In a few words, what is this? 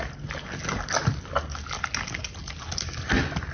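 knife chopping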